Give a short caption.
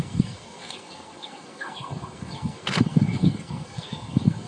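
Small birds chirping and twittering throughout, with a few sharp clicks and scattered low thumps and rumbles.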